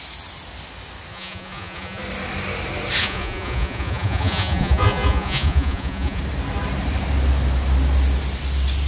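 Road traffic rumbling past with a brief car horn toot about four and a half seconds in, over a steady hiss. Several short, sharp rasps of masking tape being pulled off the roll as newspaper is taped over the van's windows.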